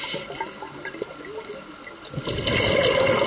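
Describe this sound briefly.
Scuba diver breathing through a regulator underwater: a hiss on each inhale.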